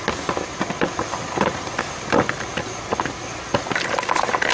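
Small tomatoes and round green eggplants dropped by hand into a plastic bowl, landing as a run of irregular light knocks and clicks, with a quicker cluster near the end.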